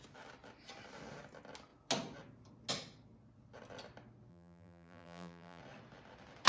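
Two sharp clicks from the rocker switches of an electric fireplace-style space heater, a little over one and a half and two and a half seconds in, after which a low steady hum of the heater running sets in. Near the end the heater's front glass door shuts with a loud knock.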